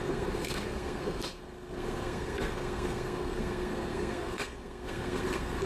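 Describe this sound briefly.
Cardboard Loot Crate box being handled and refolded inside out.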